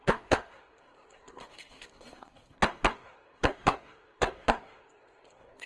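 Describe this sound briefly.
Handgun shots fired in quick pairs, double taps on each target, with short pauses as the shooter moves between target arrays.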